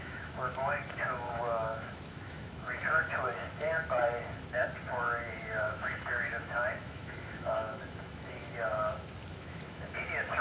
Waters Edge - Watching a Storm Come in
Listen along as I watch a mid morning severe warned storm come through. Theres some wind initially then a hard rain falls. The local Skywarn net can be heard from my radio. Fortunately there was no hail or damage.